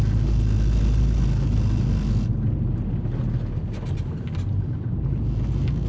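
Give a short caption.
Car driving on a block-paved street, heard from inside the cabin: a steady low rumble of engine and tyres.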